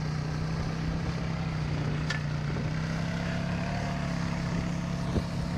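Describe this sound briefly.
Quad bike engine running steadily.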